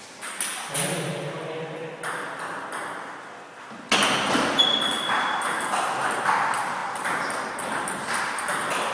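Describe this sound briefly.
Table tennis balls clicking sharply off bats and tables during rallies, some hits with a short high ring.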